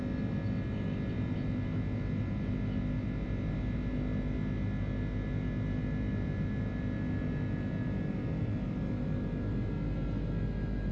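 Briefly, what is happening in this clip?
Airbus A330 jet engines heard from inside the cabin.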